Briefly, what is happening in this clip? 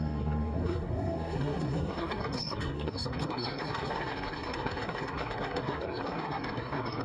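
Heavy machinery running steadily, with a few sharp clanks.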